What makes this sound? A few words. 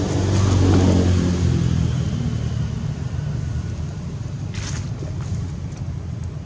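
motor vehicle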